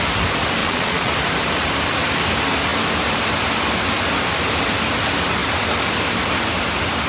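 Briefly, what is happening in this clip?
Heavy thunderstorm rain falling steadily, an even hiss.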